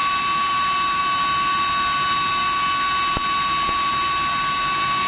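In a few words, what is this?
blower fan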